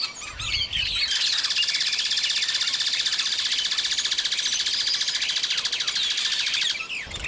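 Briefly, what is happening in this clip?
Several wild birds chirping and calling.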